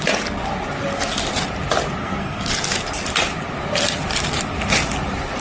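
Small clear plastic zip-lock bags of spare parts rustling and crinkling as a hand shuffles through them, with about five sharp crackles.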